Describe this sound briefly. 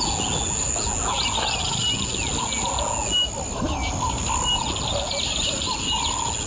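Wild birds calling and chirping, with many short high notes and lower, repeated curved calls, over a steady low background rumble.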